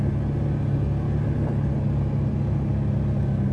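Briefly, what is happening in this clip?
ATV engine running steadily while under way, its pitch wavering a little as speed changes.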